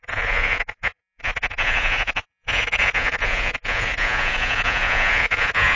Frogs and geese in a swamp
Listen to frogs and geese in the middle of the night in a swamp during my holiday in Limburg (Netherlands). Recorded with the Zoom H5 recorder + Audio-Technica BP4025 Microfoon in a RØDE Blimp Windshield and Shock Mount System.
ambiance, ambience, bird, birds, BP4025, field-recording, forest, frogs, geese, insects, marsh, marshes, nature, pond, spring, swamp, toads, wetlands, wildlife